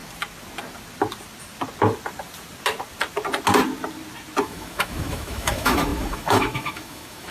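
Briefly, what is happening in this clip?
Irregular light clicks and knocks, with a few short scrapes: a small wooden bird ladder dragged by a parrot's beak, bumping across plastic cage trays and against a larger wooden ladder.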